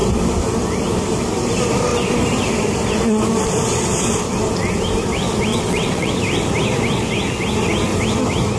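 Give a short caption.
Honey bees buzzing steadily around an open hive whose frames are being lifted out.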